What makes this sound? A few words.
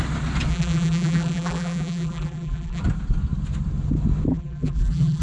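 pickup truck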